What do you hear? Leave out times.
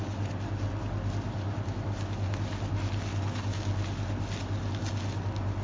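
Bubble wrap crinkling and crackling as it is pulled off a boxed smartphone.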